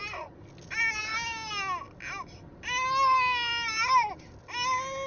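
A baby crying: four long wailing cries with short gaps between them, cut off abruptly near the end.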